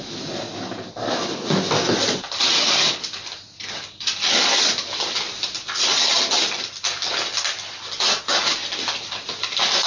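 Brown kraft paper wrapping rustling and crinkling in irregular bursts as hands unfold it from around a potted plant. It goes quiet shortly before the end.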